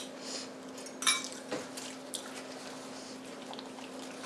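Table sounds of eating: forks and spoons clinking and scraping on ceramic bowls and plates, with wet chewing of noodles. There are a handful of short clinks, the loudest about a second in, over a steady low hum.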